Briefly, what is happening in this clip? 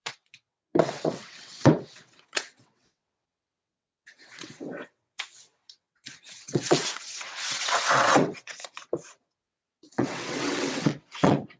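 Books being handled and moved on a shelf: several separate bursts of rustling, sliding and knocking with dead silence between.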